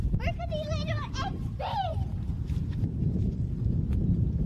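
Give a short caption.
Children's short, high-pitched wordless calls and exclamations, several in a row, over a steady low rumble of noise on the microphone.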